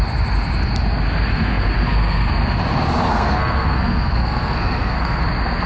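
Outdoor night ambience: a steady low rumble and hiss with a thin, steady high-pitched hum above it, and no distinct events.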